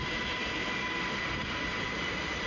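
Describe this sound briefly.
ÖBB Cityjet electric multiple unit (Siemens Desiro ML) running into a station and braking: wheels rumble on the rails under a steady high squeal.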